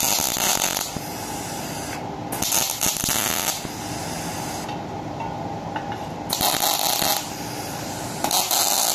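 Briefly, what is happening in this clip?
MIG welder tack-welding small steel parts together.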